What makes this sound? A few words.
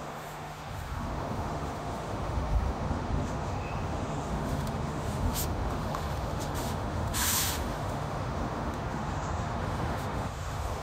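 outdoor ambience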